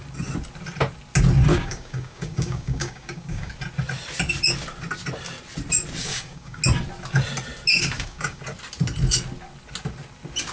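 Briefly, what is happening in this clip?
Hand tap being cranked into a drilled hole in a velocity stack to cut threads.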